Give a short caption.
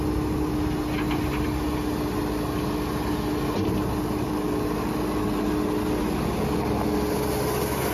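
Case SR210 skid steer loader's 74 hp FPT diesel running steadily as the machine drives and turns, with three surges of engine and hydraulic noise as it is throttled up, the last the loudest.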